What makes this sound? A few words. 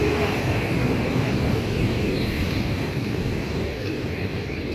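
road traffic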